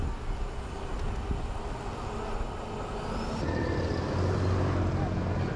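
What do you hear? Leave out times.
Wind rumbling on the microphone and road noise from a bicycle riding along asphalt.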